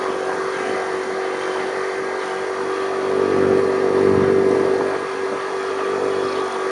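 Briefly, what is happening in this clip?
Motor scooter engine running at a steady pitch, with scattered rattles and knocks as it rides over a rough, broken road.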